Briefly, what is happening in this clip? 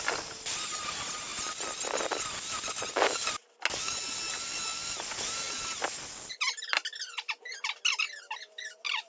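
Angle grinder with a wood-carving disc grinding out the inside of a wooden log, in long loud stretches.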